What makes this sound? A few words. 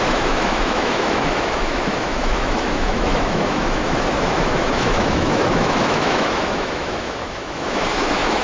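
sea waves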